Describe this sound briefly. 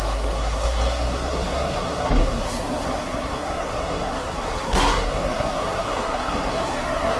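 Motor vehicle engines and traffic running steadily.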